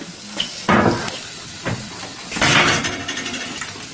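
Kitchen clatter of dishes and utensils: a sharp knock about a second in, a lighter knock just after, and a short rattling scrape near the middle.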